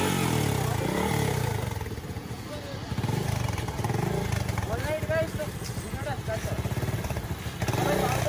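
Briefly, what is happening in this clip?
Kawasaki Caliber's small single-cylinder four-stroke engine being revved over and over, its pitch rising and falling.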